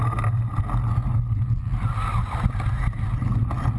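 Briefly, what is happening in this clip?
Steady wind rumble and rattle on a camera riding on a cyclocross bike at race speed over dirt and sand, with jolts from the rough ground.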